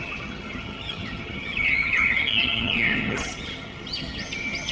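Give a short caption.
Birds chirping in short clusters of quick calls.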